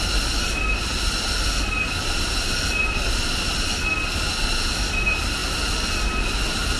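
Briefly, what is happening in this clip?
Insect chorus.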